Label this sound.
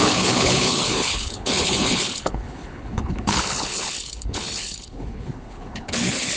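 power tool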